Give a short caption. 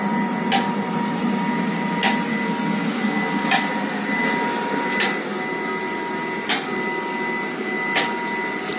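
KIPI pellet burner in its self-cleaning cycle after shutdown.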